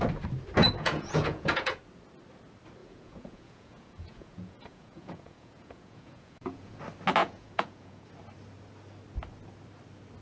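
A wooden interior door being handled: a run of sharp latch clicks and knocks in the first two seconds, then another short clatter about seven seconds in. A low steady hum comes in just before the second clatter.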